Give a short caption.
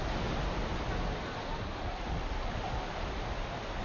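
Steady rush of ocean surf, with wind buffeting the microphone as a low rumble.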